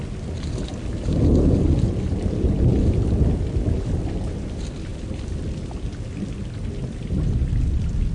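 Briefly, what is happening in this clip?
Heavy rain pouring steadily.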